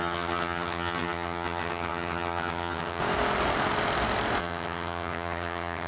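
Steady street traffic noise: a continuous din of passing cars and motorbikes with a low rumble.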